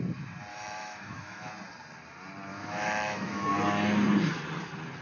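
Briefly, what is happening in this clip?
Ski-Doo Tundra II snowmobile's two-stroke engine revving as the sled plows through deep powder.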